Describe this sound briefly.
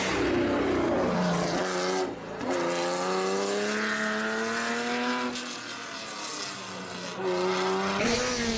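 Several hillclimb race cars accelerating hard uphill in a series of short cut-together clips. The engines rev up and drop back at each gear change.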